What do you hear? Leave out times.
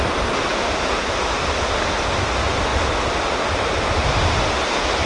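Small sea waves breaking and washing onto a beach: a steady hiss of surf.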